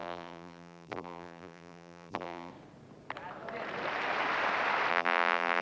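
Tennis ball struck by rackets four times, about a second apart, in a rally. Then crowd applause swells up and is the loudest sound near the end, as the point finishes.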